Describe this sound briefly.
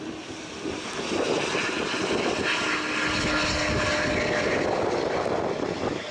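Jet engine noise from a Boeing 777-200ER airliner rolling out on the runway after landing.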